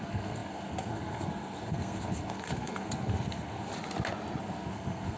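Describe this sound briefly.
Steady background hiss with a few sharp clicks and taps from hands handling the phone and its packaging.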